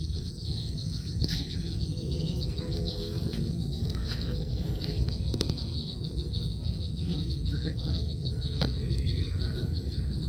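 Insects chirring in a steady, high, fast-pulsing chorus, with a few faint clicks.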